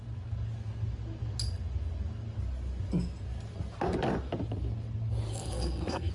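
Workshop handling noise: small metallic clicks and clinks of screws and parts, then two sharp knocks close to the microphone about halfway and a brief rustle as an arm brushes past it, over a low steady hum.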